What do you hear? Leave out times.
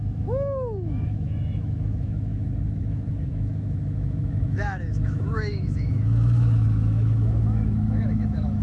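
Twin-turbo Audi R8's engine running at a steady idle.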